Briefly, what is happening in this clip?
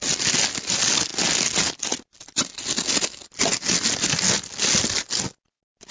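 Crispy deep-fried fish torn and picked apart by hand in plastic gloves.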